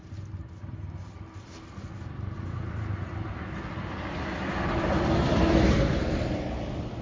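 A motor vehicle passing on the road, its engine and tyre noise growing louder to a peak about six seconds in, then fading.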